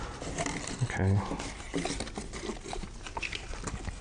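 Folded paper-craft card pieces handled by fingers: faint crinkling with scattered small clicks as the paper tabs are pressed and lifted.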